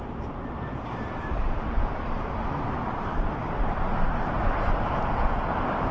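Jet airliner noise swelling to a broad rushing roar that is loudest around three and a half to five and a half seconds in, with low gusts of wind rumble on the microphone.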